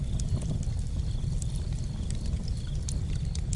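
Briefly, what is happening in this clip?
Wood fire burning in an open metal fire pit, crackling and popping at irregular moments over a steady low rumble.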